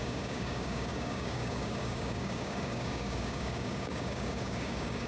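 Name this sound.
steam iron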